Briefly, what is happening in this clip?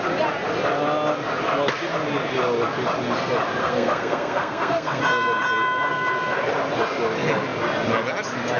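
Steady crowd chatter throughout, over a model railway running.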